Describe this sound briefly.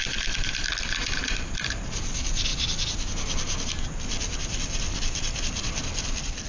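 Toothbrush bristles scrubbing a pistol part, a rapid back-and-forth scratching as solvent and fouling are brushed off.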